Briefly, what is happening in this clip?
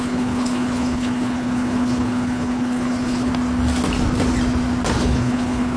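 Boxing gloves smacking on gloves and headgear during sparring: a few sharp slaps.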